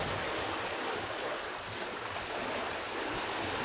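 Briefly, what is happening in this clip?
Small waves washing onto a sandy shore as a steady hiss that swells and eases slightly, with wind buffeting the microphone.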